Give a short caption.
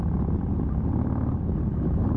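Harley-Davidson Low Rider S with a 131 cubic inch Milwaukee-Eight V-twin, S&S 550 cams and S&S Super Street 2-into-1 race-only exhaust, riding under way. The engine's pitch climbs and drops again and again as it accelerates, shifts gears and backs off.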